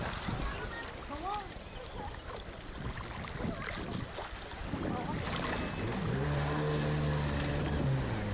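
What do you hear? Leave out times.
Water sloshing and splashing around an action camera held at the surface, with distant voices.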